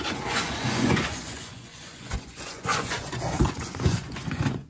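Cardboard shipping box with a foam-insulated liner being opened by hand: flaps pulled back and handled, with irregular rustling and scraping and a few sharp knocks.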